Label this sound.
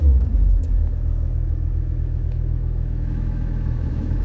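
diesel engine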